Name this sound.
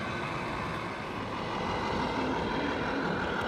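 RC truck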